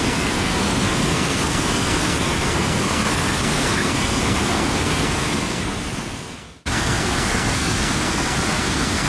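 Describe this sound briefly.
Rhine Falls: a steady, dense rush of falling and churning water, heard in several cuts.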